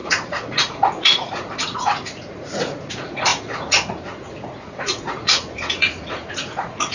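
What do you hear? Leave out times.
Close-up eating sounds of soupy rabokki (ramen noodles and rice cakes in broth).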